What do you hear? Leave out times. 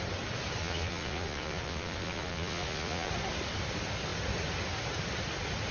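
Steady rural outdoor background noise with a faint, constant high-pitched whine.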